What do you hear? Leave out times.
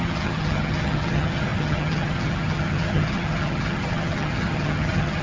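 Workbench room tone: a steady low hum, with a few light knocks and clicks of handling.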